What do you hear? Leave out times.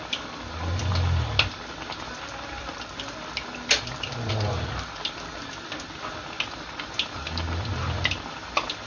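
Battered fish pieces deep-frying in hot oil, a steady sizzle with many small crackles and pops.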